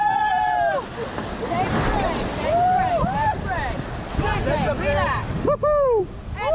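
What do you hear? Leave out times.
Rafters shouting and whooping in a string of rising-and-falling yells over the steady rush of whitewater rapids.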